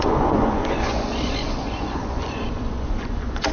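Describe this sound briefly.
Baitcasting reel casting a paddle tail swimbait and reeling it back.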